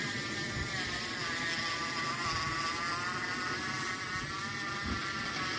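NeuMaster 3.6-volt cordless rotary tool with an end mill, cutting away the metal inside an HY H17 spindle connector: a steady high whine over a grinding hiss, its pitch wavering a little as the bit bites.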